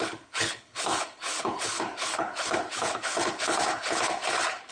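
Cordless drill running in reverse through a flexible shaft extension, backing a screw out of a particleboard board. It makes a series of short, repeated strokes that start at about two a second and quicken to about five a second, then stop about four and a half seconds in.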